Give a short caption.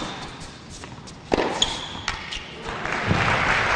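Tennis rally on a hard court: sharp racket strikes on the ball and sneaker squeaks.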